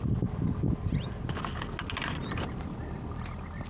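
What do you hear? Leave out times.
Short bird chirps several times over a low steady rumble.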